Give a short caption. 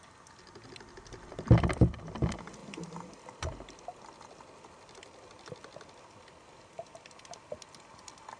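Underwater sound of a scuba diver's regulator exhaling.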